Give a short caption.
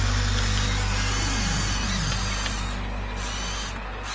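Electric motors and gearing of a Huina remote-control toy excavator running as the arm digs and lifts a bucket of sand, the pitch shifting as the motors change speed.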